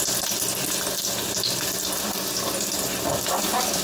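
Sliced onions sizzling in hot oil in a steel kadai, a steady hiss with scattered crackles.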